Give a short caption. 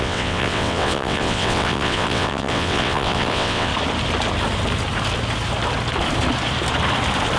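Off-road 4x4 driving slowly over a rutted, muddy, snowy track: a constant rushing, crackling noise of tyres working through mud and snow, with scattered sharp clicks and knocks, over a low engine rumble.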